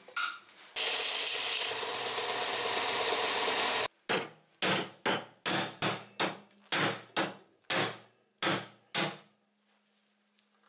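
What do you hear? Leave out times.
Hacksaw cutting through the steel pivot rivet of old rusted Unior 200 pincers, a continuous rasping stroke noise.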